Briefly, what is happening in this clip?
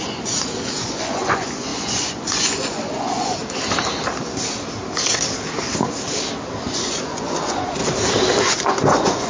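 Paper pages of a printed book being turned and flicked, in short rustling swishes and light clicks.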